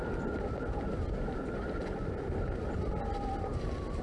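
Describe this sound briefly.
Norco Fluid FS3 full-suspension mountain bike rolling along a leaf-covered dirt trail: steady tyre rumble and rattle carried through the mounted camera, with a faint wavering high whine over it.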